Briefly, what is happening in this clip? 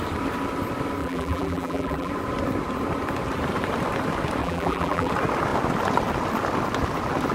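A vehicle driving along a dirt road: a steady mix of engine and tyre noise on the gravel.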